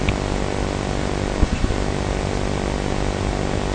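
Steady recording hiss with a low electrical hum, with a faint click just after the start and a brief soft bump a little under two seconds in.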